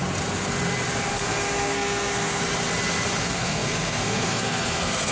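Steady road and engine noise heard from inside a car moving slowly in traffic, with a faint steady hum running under it.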